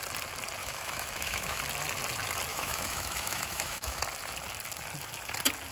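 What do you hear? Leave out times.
Fish steaks shallow-frying in oil in a wide iron kadai, sizzling steadily, with a few sharp clinks of a metal spatula against the pan.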